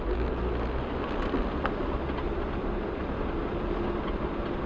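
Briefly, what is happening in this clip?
Off-road vehicle driving along a rough track: a steady low engine hum with tyre and road noise.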